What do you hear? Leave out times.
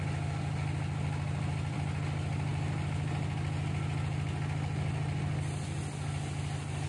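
Sawmill band saw running steadily as its blade rips lengthwise through a log, a continuous machine drone with a strong low hum.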